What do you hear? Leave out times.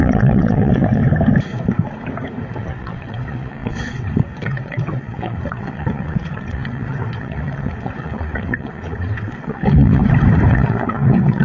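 Underwater scuba breathing through a regulator: a steady gurgle and rumble of exhaled bubbles.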